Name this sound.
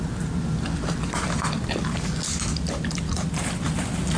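chip chewing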